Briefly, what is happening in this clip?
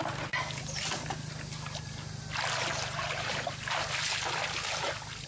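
Shallow muddy water splashing and sloshing in irregular spurts as hands grope through it.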